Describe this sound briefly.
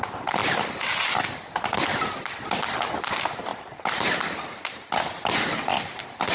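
Vuurwerkmania 'Dragon Fire' 25-shot firework cake firing.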